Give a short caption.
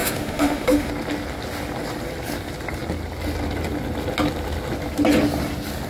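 Beef frying and sizzling in curry paste in an aluminium pot, stirred with a metal ladle that scrapes and knocks against the pot at irregular moments.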